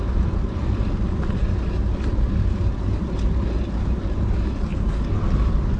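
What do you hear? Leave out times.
Wind buffeting the microphone of a bike-mounted action camera, with road noise from the bicycle riding.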